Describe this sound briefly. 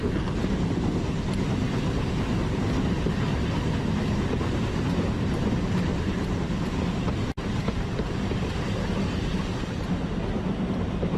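Furka Steam Railway train running along metre-gauge track with a steady rumble and wheel-on-rail noise.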